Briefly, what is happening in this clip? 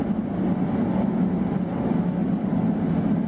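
Locomotive-hauled passenger train pulling slowly into the platform, the locomotive running loud and steady close by with a continuous low hum.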